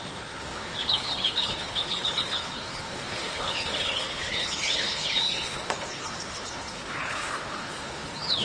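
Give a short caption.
Several wild birds singing and calling in a garden: many short chirps and quick trills, one after another, over a low steady outdoor rumble.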